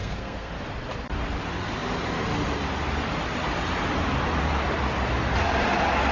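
Road traffic: a motor vehicle's engine rumble growing steadily louder, with a steady mechanical hum joining in about five and a half seconds in.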